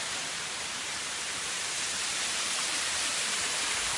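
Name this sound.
water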